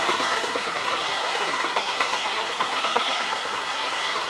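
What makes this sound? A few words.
freight train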